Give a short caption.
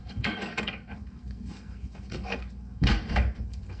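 Pliers and hands clicking and knocking inside a wooden vanity cabinet while the faucet's water supply line is tightened, with a few sharp knocks scattered through.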